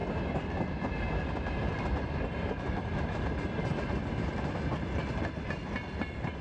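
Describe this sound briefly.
A freight train's wagons, mostly open gondola cars, rolling steadily past, their wheels knocking rhythmically over the rail joints. A steady high-pitched whine rides over the rumble.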